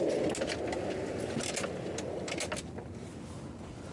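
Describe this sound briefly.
Handling noises at a van's open rear doors: the quilted foil window insulation rustling as it is moved aside, sharp clicks and knocks of latches and fittings, and a sliding bike tray being pulled out, with footsteps in snow.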